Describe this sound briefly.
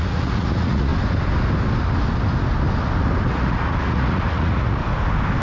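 Steady road and engine noise of a car driving, a continuous low rumble with hiss.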